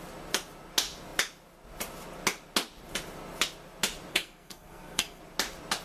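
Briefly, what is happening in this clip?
Hands shaping bread dough into balls in a wooden bowl.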